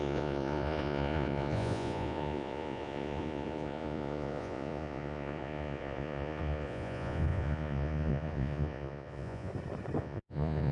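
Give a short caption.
Avanti West Coast Class 390 Pendolino electric train running past and drawing away, its wheels rumbling on the rails under a steady two-note whine.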